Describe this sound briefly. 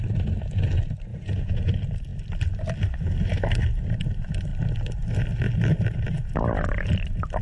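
Underwater sound picked up by a diver's action camera: a steady low rumble of water with scattered clicks and crackles.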